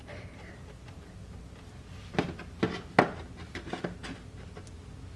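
Plastic Play-Doh toy pieces being handled on a tabletop: a few short clicks and taps, starting about halfway through.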